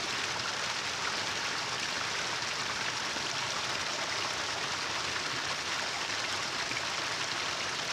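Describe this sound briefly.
Stream water flowing in a steady, unbroken rush, bright and hissing, with no change in level.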